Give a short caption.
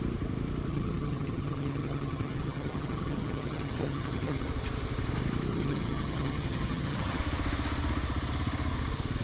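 Single-cylinder 200 cc motorcycle engine running steadily at low speed while the bike rides over a rough dirt trail.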